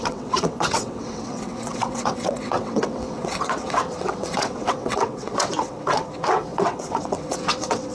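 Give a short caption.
A hand tool wiping over a car's glass and paint, making irregular rubbing clicks and short squeaks. A faint steady hum sits under them.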